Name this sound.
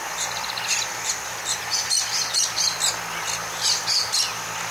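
birds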